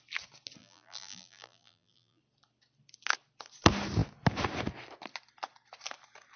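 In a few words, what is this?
packaging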